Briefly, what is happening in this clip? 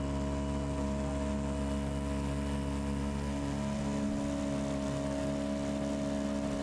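Small two-stroke outboard motor running steadily at a constant cruising speed.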